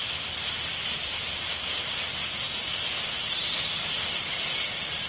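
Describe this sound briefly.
Smoke grenade burning with a steady hiss as it pours out smoke, over a low steady rumble.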